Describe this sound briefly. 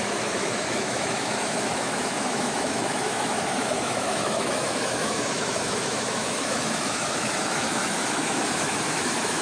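Small waterfall cascading between rock boulders.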